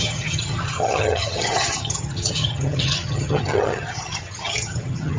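Water being poured into a pressure cooker of chicken, splashing unevenly, over a steady low hum.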